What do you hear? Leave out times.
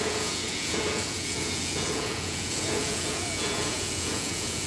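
Steady, even hiss over a low electrical hum with faint irregular knocks: running welding-shop noise.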